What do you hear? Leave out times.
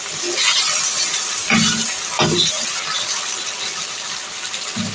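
Sliced potatoes sizzling in hot oil in a frying pan as they are stirred with a wooden spoon, a steady faint hiss.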